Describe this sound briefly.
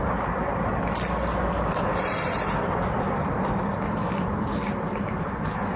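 Noodles being slurped and chewed.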